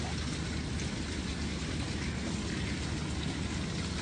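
Swimming-pool water sloshing and lapping around a camera held at the surface as a person wades through it, heard as a steady rushing noise with a low rumble.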